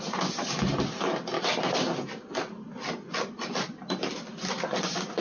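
Irregular light clicks and scrapes of hands working the plastic tail section of a model jet, fitting the parts and threading their mounting screws.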